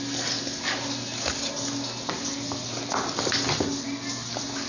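Freshly caught wet fish being handled and shifted in a pile by hand: scattered wet squelches, slaps and clicks, over a faint steady hum.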